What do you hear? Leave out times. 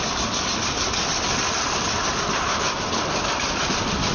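Steady jet engine noise from a twin-engine airliner rolling out on the runway after landing, with gusts of wind buffeting the microphone.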